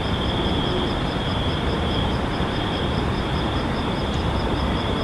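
Evening outdoor ambience: a steady low rumble with insects chirping high and evenly, about five pulses a second, over a steady high trill.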